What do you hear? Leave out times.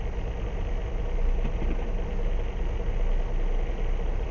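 Steady low engine rumble inside a truck cab creeping along in stop-and-go traffic.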